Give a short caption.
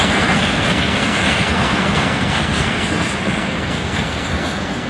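A long freight train of tank cars and hopper wagons rolling past close by: a loud, steady noise of steel wheels running on the rails that keeps on without a break as wagon after wagon goes by.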